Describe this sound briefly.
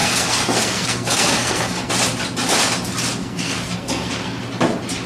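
Irregular clattering and rustling from handling things in a kitchen.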